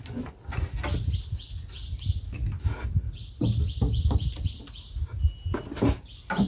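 Irregular knocks and clatter of kitchen work while sambal ingredients are prepared, with birds chirping in the background.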